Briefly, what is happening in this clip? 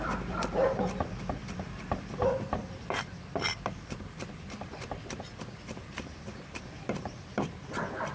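A heavy cleaver chopping garlic on a thick wooden chopping board: a run of sharp, uneven knocks. An animal's calls come in between at times.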